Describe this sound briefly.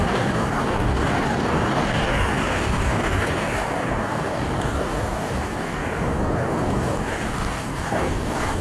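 Wind rushing over the microphone, with skis sliding on packed snow, while skiing downhill.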